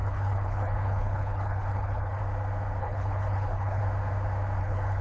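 Cessna L-19 Bird Dog's six-cylinder Continental O-470 engine and fixed-pitch propeller in cruise flight, heard from inside the cockpit: a loud, steady drone with a strong low hum that does not change.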